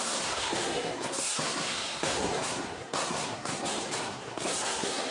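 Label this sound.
fireworks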